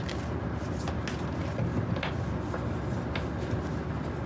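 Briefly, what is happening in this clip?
A deck of oracle cards being shuffled by hand: soft flicks and riffles of the cards.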